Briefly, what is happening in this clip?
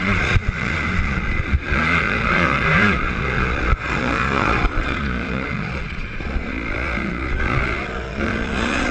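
Motocross bike engine at race pace, heard from a helmet-mounted camera, its pitch rising and falling over and over as the rider revs, shifts and rolls off for corners. A steady rush of noise lies under it, broken by brief knocks.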